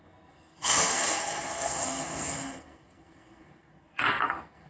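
Granulated sugar poured from a glass bowl into a stainless steel bowl, the crystals hissing onto the steel for about two seconds, starting about a second in. A short ringing clink comes about four seconds in.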